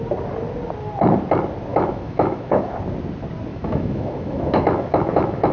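Paintball marker shots, each a sharp pop. Five come about a third of a second apart starting about half a second in, the first the loudest, then a quicker string of about five follows near the end.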